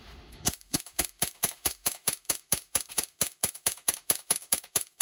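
Green-gas blowback airsoft Glock 19X pistol fired rapidly in semi-auto, about five shots a second, in an unbroken string of sharp cracks. The string starts just under a second in and cuts off suddenly near the end.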